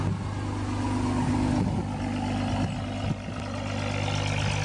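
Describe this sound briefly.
Porsche Cayenne E-Hybrid's 3.0-litre turbocharged V6 heard through an exhaust with its gasoline particulate filter removed and a 200-cell sport catalytic converter fitted.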